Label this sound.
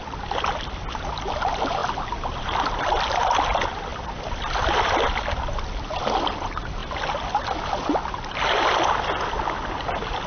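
water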